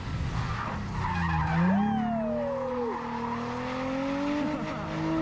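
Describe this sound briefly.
Nissan 350Z's V6 engine revving up hard.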